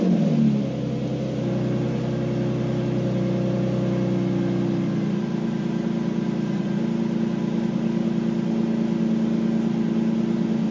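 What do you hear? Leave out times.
Nissan 350Z's VQ35HR 3.5-litre V6, breathing through Stillen headers, Motordyne ART pipes and a Motordyne TDX V2 exhaust, starting up with a brief flare of revs.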